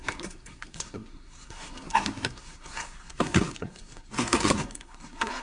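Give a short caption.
A new 96R AGM car battery being slid and pushed into its snug battery tray in a Ford Focus ST engine bay.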